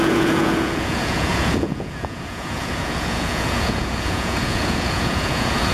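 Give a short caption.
Water gushing out of fire tankers' dump chutes into a portable drop tank, over diesel truck engines running with a steady hum.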